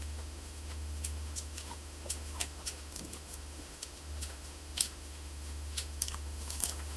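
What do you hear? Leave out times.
A person chewing fried fish and rice eaten by hand: soft close-up mouth clicks and smacks, scattered irregularly, over a steady low hum.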